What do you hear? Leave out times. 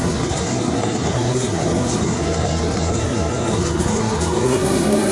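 Cabin of a 2002 New Flyer D40LF transit bus under way: its Detroit Diesel Series 50 four-cylinder diesel and Allison B400R automatic transmission drone steadily.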